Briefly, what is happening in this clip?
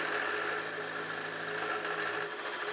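Vertical milling machine running steadily.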